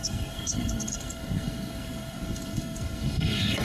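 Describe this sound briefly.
Small songbirds chirping.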